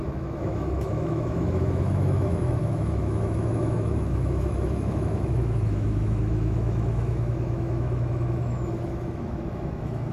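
Nova Bus LFS city bus heard from inside the passenger cabin while driving: a steady low engine and drivetrain hum with road rumble, the engine note shifting in pitch a few times.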